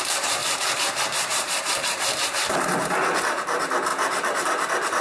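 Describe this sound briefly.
Hand scrubbing and sanding of a bent steel wire fan stand.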